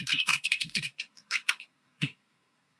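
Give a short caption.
Typing on a Melgeek Mojo84, a 75% mechanical keyboard with a clear plastic case and MDA-profile keycaps.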